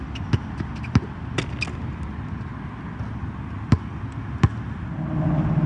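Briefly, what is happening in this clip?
Basketball bouncing on a hard outdoor court, in irregular single bounces and a quick pair of bounces.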